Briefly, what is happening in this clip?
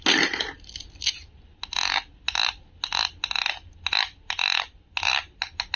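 Hard plastic toy food pieces handled close up: a toy pea pod pulled apart and a ribbed plastic husk fitted over a toy corn cob. Many small clicks, taps and scrapes of plastic on plastic.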